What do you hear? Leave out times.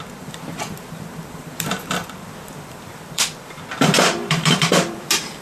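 Scattered sharp clicks and light wooden knocks of split kindling being handled beside a burning wood stove.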